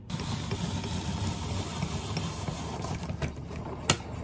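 Hand-cranked apple peeler-corer-slicer being turned with its peeling blade off: a steady grinding crunch as the apple is cored and spiral-sliced along the threaded shaft, with a sharp click near the end.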